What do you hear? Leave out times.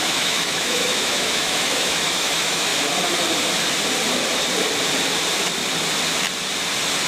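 Coal-mine steam winding engine running: a loud, steady noise with no clear beat.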